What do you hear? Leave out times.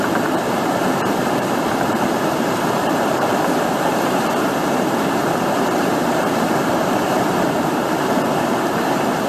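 Steady rush of whitewater pouring over a river ledge and through a standing wave.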